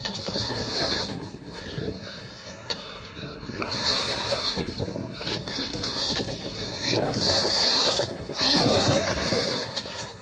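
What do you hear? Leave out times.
Hosim 2845 1:16-scale brushless RC truck on paddle tyres driving over gravel and through a puddle: a high motor and drivetrain whine with tyre noise, surging and easing with the throttle several times.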